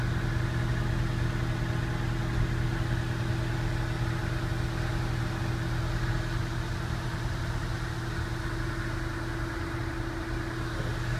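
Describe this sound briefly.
The 575 hp Detroit Diesel engine of a 1997 Oshkosh T-3000 ARFF crash truck idling steadily, heard from inside the cab.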